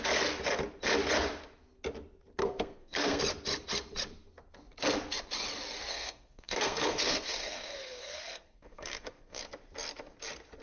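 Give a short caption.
DeWalt cordless driver backing screws out of a mower engine's plastic air cleaner housing. It runs in several short bursts of rapid clicking and whirring.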